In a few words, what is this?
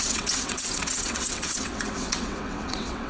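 overhead projector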